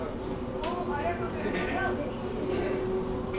Osaka, Umeda Sky Building B2 level - wind from the elevator
recorded in the basement level of Umeda Sky Building. wind coming from elevator shafts whining in a slit between two sliding doors. many people around waiting in lines for a table in restaurants. level B2 is a food court.